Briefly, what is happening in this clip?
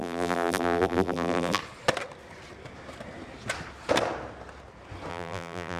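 Skateboard wheels rolling over concrete, with sharp clacks of the board popping and landing during tricks.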